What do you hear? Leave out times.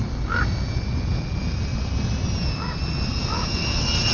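Gofly Scorpion 80 brushless micro whoop's 1103 motors whining thinly in the distance.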